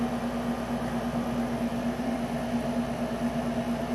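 Room air conditioner running, a steady hum with one constant tone over a low even hiss.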